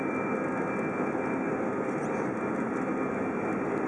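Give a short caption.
Airbus A320's jet engines running steadily, heard inside the cabin over the wing as the airliner taxis: an even rush of engine noise with a high whine holding at one pitch.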